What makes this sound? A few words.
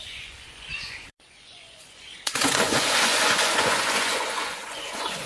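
water splash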